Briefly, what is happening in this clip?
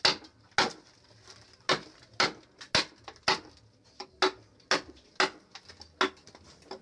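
Wooden mallet striking a hand chisel as it cuts into a log.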